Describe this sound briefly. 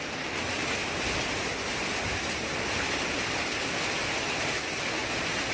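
Heavy rain pouring steadily onto tarpaulins and corrugated metal roofs.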